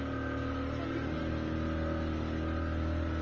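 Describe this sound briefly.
A motor tour boat's engine running steadily under way, with the rush of water and wind.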